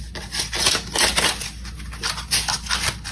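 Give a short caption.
Paper banknotes being handled and counted by hand: an irregular run of crisp rustles and clicks as bills are flipped and shuffled.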